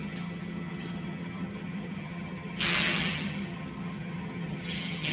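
Sudden sharp hiss of compressed air released from a train's air system about two and a half seconds in, dying away over about a second, with two shorter hisses near the end, over a steady low electrical hum.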